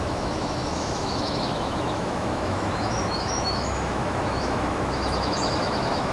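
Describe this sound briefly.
Small songbirds giving short, high, rapid chirping trills several times over a steady background rush of outdoor ambience.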